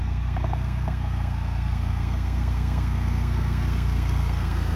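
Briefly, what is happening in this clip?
Ford Bronco crawling slowly over a rocky dirt trail toward the microphone: a low, steady engine hum growing steadily louder, with scattered clicks and crunches of stones under the tyres.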